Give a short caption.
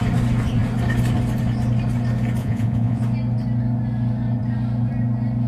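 Steady low electrical hum of a supermarket ambience soundtrack.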